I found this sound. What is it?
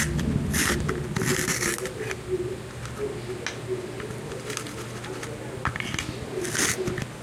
Pencil Sharpener
Recording of pencil being sharpened
writing, eraser, sharpener, office, pencil, school, draw